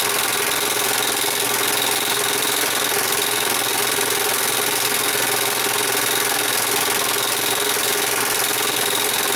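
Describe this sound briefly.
8mm film projector running: a steady, unbroken mechanical whirr with a constant hum under it.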